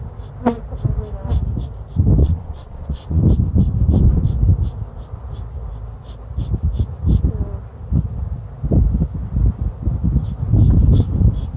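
Honeybees buzzing in large numbers around an open hive, with one bee buzzing close past the microphone about half a second in. An irregular low rumble of wind on the microphone runs under the buzzing.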